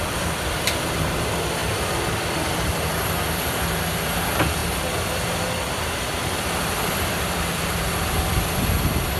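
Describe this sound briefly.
Diesel engines of a Cat 330 hydraulic excavator and a BMC 827 Pro dump truck running steadily on an earthworks site.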